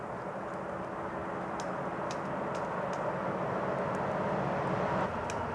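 Engine rumble of a passing vehicle, growing steadily louder for about five seconds and then dropping off, with a few faint sharp taps scattered through it.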